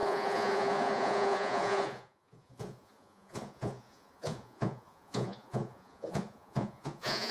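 Stick blender whizzing cold process soap batter, the oils and buttermilk lye being blended until they come together. It runs steadily for about three seconds and stops, then comes a run of knocks, about two a second, as the blender head is stirred around and bumps the bowl with the motor off; the motor starts again near the end.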